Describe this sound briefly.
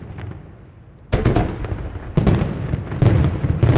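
Aerial firework shells bursting.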